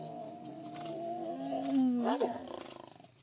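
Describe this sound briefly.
Male lions growling at close range.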